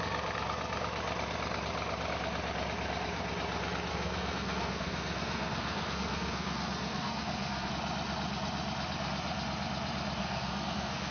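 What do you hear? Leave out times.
Chevrolet LT-1 350 small-block V8 in a 1968 Corvette, idling steadily.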